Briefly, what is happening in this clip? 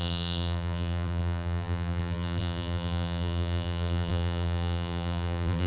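Hydraulic excavator's diesel engine running steadily, heard from inside the cab as the boom swings the bucket.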